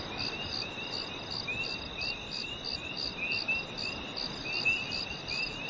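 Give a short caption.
A summer-night chorus of crickets: one insect gives an unbroken high trill, another pulses at an even rhythm above it, and short repeated chirps sound just below, over a soft steady hiss.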